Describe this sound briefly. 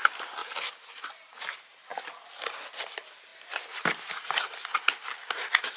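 Parcel packaging being handled and opened by hand: irregular crinkles, rustles and clicks.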